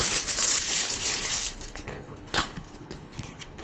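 Clear plastic shrink-wrap crinkling as it is peeled off a cardboard box, loudest in the first second and a half. Then softer rustling and handling of the cardboard box, with a sharp tap about two and a half seconds in.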